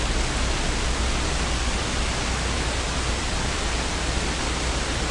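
Steady background hiss with a low hum underneath: the recording's room tone and microphone noise, with no distinct event.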